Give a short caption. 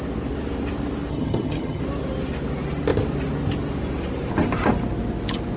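Light taps and knocks of kitchen handling: cut apple and fig pieces being set into a wooden bowl of granola.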